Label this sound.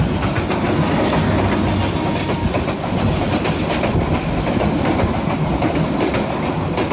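train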